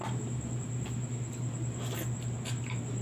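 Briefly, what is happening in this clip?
Wet lip smacks and sucking clicks of a man eating mango flesh straight off the skin, coming at irregular intervals over a steady background hum.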